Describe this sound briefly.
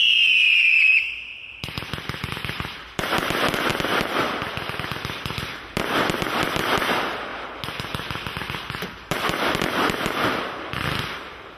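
Hallmark Fireworks' Shockwave firework cake firing after a faint hiss.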